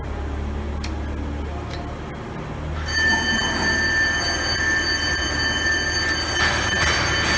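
Schlatter Orion Megaflex jig welding machine running: a low steady hum, then about three seconds in a steady high-pitched whine of several tones sets in and the sound grows louder.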